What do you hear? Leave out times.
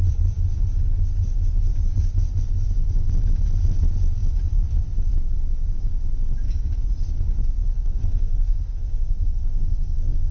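Wuppertal Schwebebahn suspended monorail car running along its overhead steel rail, heard from inside the car as a steady, loud low rumble, with a few faint ticks.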